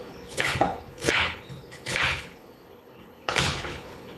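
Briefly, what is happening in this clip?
Chef's knife cutting an onion on a plastic cutting board.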